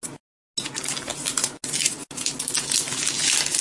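Packaging being ripped open and crinkled by hand: dense, irregular crackling and tearing. It starts about three quarters of a second in, after a brief cut to dead silence.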